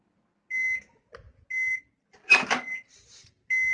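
Microwave oven's end-of-cycle beeps as its timer runs out: three short, high beeps about a second apart. Between the second and third beep comes a loud clack, the door latch being opened.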